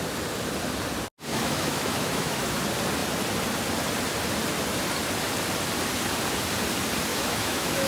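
Heavy rain and a flooded hill stream pouring down stone steps: a steady, loud rush of water, broken by a split-second gap about a second in.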